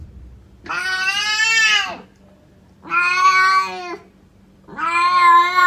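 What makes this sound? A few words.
cat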